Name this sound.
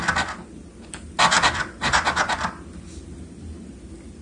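scratch-off ticket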